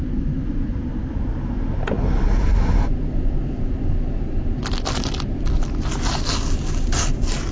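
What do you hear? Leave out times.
Clear plastic sandwich bag being handled and opened: a few sharp clicks and taps.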